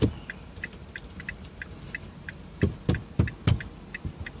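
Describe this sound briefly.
MONTAR car phone mount's plastic clamp arms clicking and knocking as a smartphone is pressed into them and adjusted.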